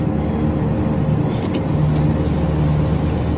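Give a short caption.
A steady low mechanical hum.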